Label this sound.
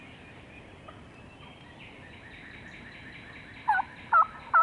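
turkey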